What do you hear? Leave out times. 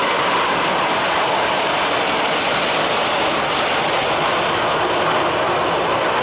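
Airliner jet engines.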